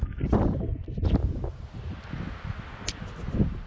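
A fingertip rubbing across the camera lens to clear fog from it: a few close scrubbing swipes in the first second and a half. Then a low wind rumble on the microphone, with one sharp click about three seconds in.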